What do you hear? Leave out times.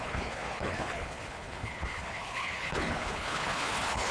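Large aerial firework shells bursting in a rapid barrage, about eight sharp bangs at uneven intervals.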